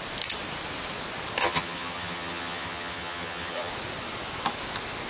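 Sharp metallic clicks of a brass flip-top lighter being snapped shut and handled, two quick pairs about a second apart, then two faint ticks as a tin tealight is set down.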